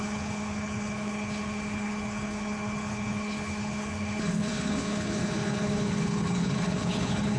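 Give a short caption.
Electric hum inside a BKM 321 trolleybus.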